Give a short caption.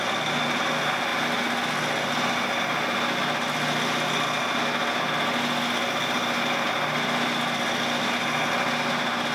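Shopsmith running steadily as a lathe, with a constant pitch, turning a stainless tube that is being polished by hand with a cloth.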